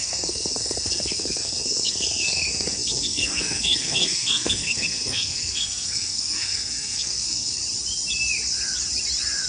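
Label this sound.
insects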